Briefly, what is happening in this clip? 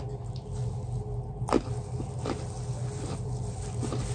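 Close-miked eating: chewing and crunching of food.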